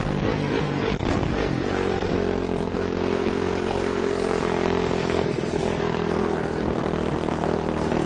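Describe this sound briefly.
KTM 450 four-stroke dirt bike engine being ridden hard, the revs rising and falling again and again as the throttle is worked and gears are changed.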